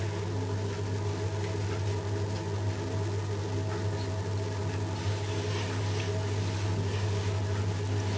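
A steady low electrical hum runs throughout, with faint light taps and rustles of hands handling the food now and then.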